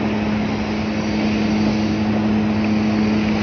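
Steady mechanical hum with a low, even tone: machinery running on a building-services site.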